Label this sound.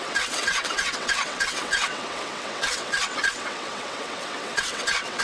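hammer on anvil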